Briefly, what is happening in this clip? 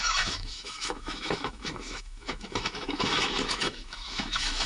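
Cardboard packaging being handled: a folded kraft-card inner pack slid out of a box and its flaps opened.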